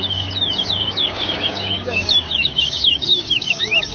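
Caged towa-towa birds singing in a whistling match: a fast, unbroken run of high, sweeping chirps and twitters.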